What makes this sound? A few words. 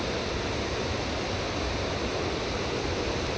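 dam water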